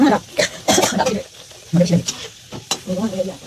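Oil sizzling as a dalpuri deep-fries in a metal wok, with a few sharp clicks of a perforated metal spatula against the pan as it presses and turns the bread.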